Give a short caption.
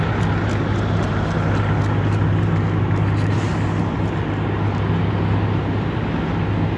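Steady low hum of an idling engine.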